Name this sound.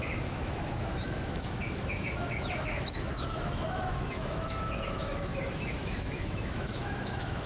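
rooster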